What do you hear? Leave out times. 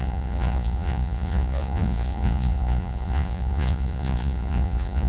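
Electric commuter train running along the line, heard from inside the front car: a steady low rumble with scattered clicks of the wheels on the rails.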